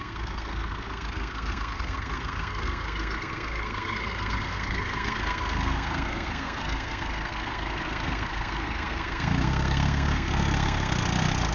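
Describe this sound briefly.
Mahindra Arjun 555 DI tractor's diesel engine running steadily.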